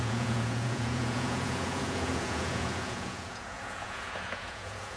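Car engine and road noise heard from inside the vehicle, a steady low drone. About three seconds in it cuts to a quieter, even outdoor hiss.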